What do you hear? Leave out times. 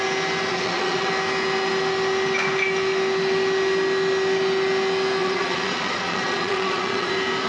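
A 9-amp Hoover SteamVac Widepath upright carpet cleaner running steadily as it is pushed over a rug. Its suction motor makes a constant whine with a steady tone.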